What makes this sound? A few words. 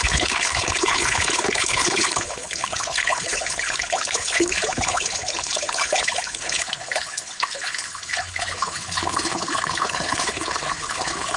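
running water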